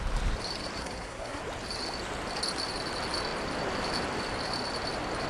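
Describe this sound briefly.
Choppy sea water washing against a concrete sea wall, a steady even wash.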